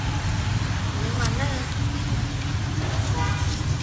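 A steady low rumble of outdoor background noise, like distant road traffic.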